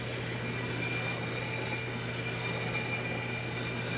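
Metal lathe running with a steady hum while a reversed hacksaw blade is held against the spinning metal workpiece, cutting it off, a continuous scrape of blade on metal over the motor.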